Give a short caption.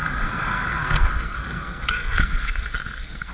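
Skis sliding over packed snow with a steady hiss, under a low wind rumble on the microphone.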